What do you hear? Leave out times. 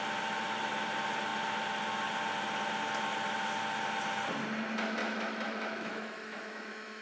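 Bomar Transverse 610.440 DGH band saw running, with a steady whine over its motor and blade drive as the saw arm lowers.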